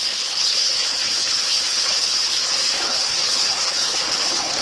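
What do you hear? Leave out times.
Onboard sound of a motorcycle engine at speed on a race track, with steady wind rush over the microphone.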